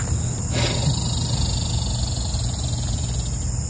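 Insects trilling in a steady, high-pitched drone, with a second, even higher-pitched insect joining about a second in and stopping near the end, over a low steady rumble.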